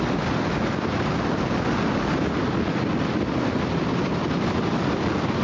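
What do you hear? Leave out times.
Heavy wind rushing over the microphone with road noise from a vehicle moving at freeway speed.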